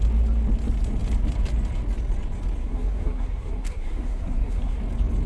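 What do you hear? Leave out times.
Low rumble of a moving road vehicle.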